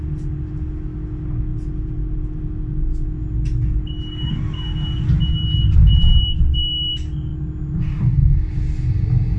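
Solaris Urbino 12 Hydrogen fuel-cell bus standing with a steady hum and low rumble. About three and a half seconds in, a warning beeper sounds five short high beeps, typical of the doors closing. Just before the end, the electric drive's whine begins to rise as the bus starts to move off.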